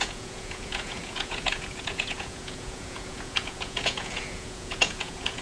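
Computer keyboard keys being typed in short irregular bursts of clicks, with a pause of about a second midway, as commands are typed into a command prompt.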